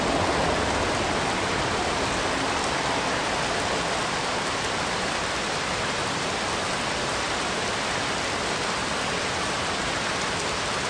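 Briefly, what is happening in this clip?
Steady rushing noise like rain, the audible bed of a subliminal affirmation track.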